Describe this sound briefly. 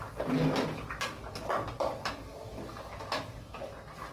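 A spoon knocking and scraping against a metal pot as diced vegetables are stirred while sautéing.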